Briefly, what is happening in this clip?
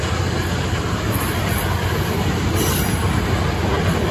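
Union Pacific passenger cars rolling past close by: a steady, loud rumble of steel wheels on the rails.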